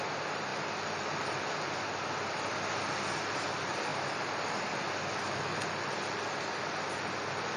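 Sugar syrup boiling in an aluminium pan, a steady rushing noise with a faint low hum under it.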